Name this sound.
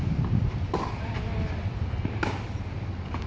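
tennis racket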